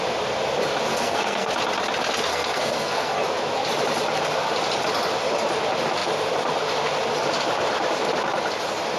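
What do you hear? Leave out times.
Cabin noise inside a Volvo Olympian double-decker bus: the engine running under a steady rattle of the body panels and windows.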